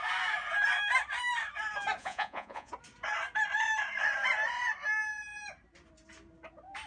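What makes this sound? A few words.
rooster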